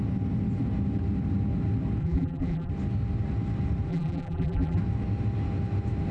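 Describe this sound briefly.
Airbus A320 cabin noise while taxiing.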